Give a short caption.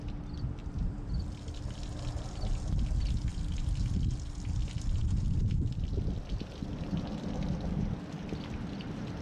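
Water from a garden hose running and splashing onto a concrete driveway, with a steady hum underneath and a few low gusts of wind on the microphone.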